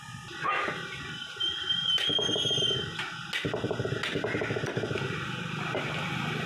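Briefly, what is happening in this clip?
Meat cleaver chopping lamb heads on a wooden stump block.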